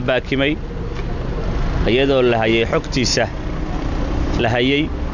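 A man speaking Somali in short phrases with pauses, over a steady low rumble.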